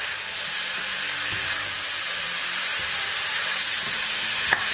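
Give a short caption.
Sliced onions, bell peppers and garlic sizzling steadily as they stir-fry in a pan.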